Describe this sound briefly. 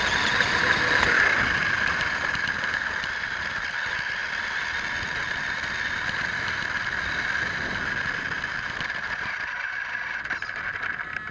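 Onboard sound of a Vaterra Twin Hammers RC rock racer.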